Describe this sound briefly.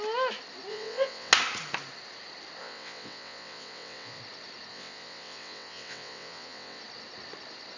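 Insects chirring steadily in a high, even drone, with three sharp clicks or snaps.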